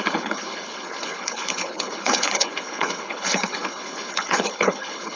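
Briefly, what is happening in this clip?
Computer keyboard typing: irregular keystroke clicks in short runs, with a few louder single keystrokes.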